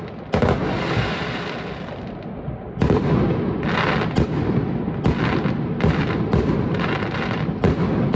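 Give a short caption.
Fireworks display: aerial shells bursting in a rapid, irregular series of sharp bangs, with a crackling hiss filling the gaps between them.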